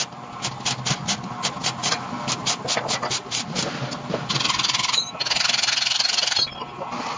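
Electric arc welding on a cylinder head's valve seat, laying weld inside the seat insert to loosen it for removal. It crackles fast and evenly for the first few seconds, then hisses steadily in two spells. Two sharp knocks follow near the end.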